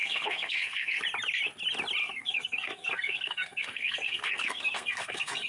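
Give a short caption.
A flock of young Barred Plymouth Rock chickens and chicks peeping and clucking continuously while they feed, a dense stream of short high cheeps, with frequent sharp taps of beaks pecking feed from plastic trays.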